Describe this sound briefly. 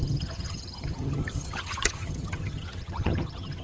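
Canoe paddle dipping and pulling through calm lake water.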